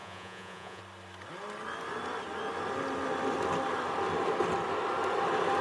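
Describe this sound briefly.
A car's engine idling while stopped.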